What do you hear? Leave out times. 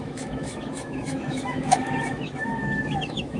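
Chicks peeping in quick, high chirps over the low clucking of chickens in the cages.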